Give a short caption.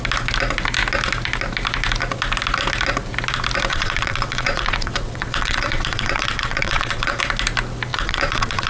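Continuous typing on a KBDfans KBD67 MK II mechanical keyboard with lubed Durock POM linear switches on an FR4 plate and GMK keycaps.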